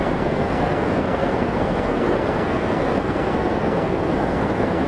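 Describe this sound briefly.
Steady rushing wind noise from air streaming past the onboard camera of a Skyshadow S800 FPV flying wing in flight, loud and even with no changes.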